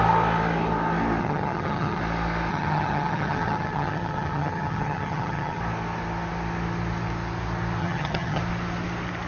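A steady low engine hum, slowly growing fainter.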